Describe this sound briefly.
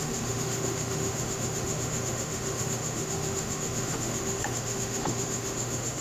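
Steady high-pitched chirping in rapid even pulses, like a cricket, over a faint low hum.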